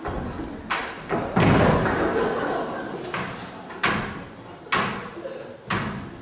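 A series of about seven thuds and knocks on a stage floor as a long ladder is knocked about and a performer falls. The loudest comes about one and a half seconds in.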